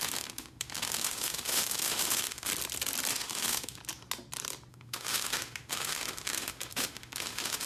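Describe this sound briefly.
Clear plastic bags holding plastic model-kit runners crinkling as they are handled, lifted out of the box and laid down, in irregular bursts with short pauses between.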